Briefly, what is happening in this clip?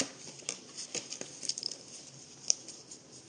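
Oracle cards being shuffled by hand: a few light flicks and rustles.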